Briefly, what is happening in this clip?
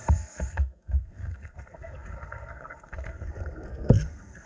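Underwater sound around a scuba diver: a low rumble of water with a few sharp knocks.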